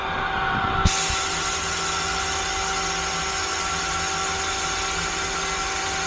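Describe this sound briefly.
Mazak CNC lathe running with a steady hum.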